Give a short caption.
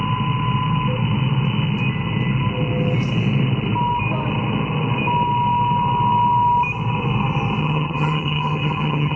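SDRplay RSP2 receiver audio tuned around 200 kHz in the low-frequency band: steady static hiss, cut off above about 3 kHz, with faint steady whistle tones.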